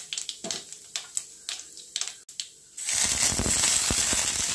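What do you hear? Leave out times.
Tempering frying in hot oil in a stainless steel pan.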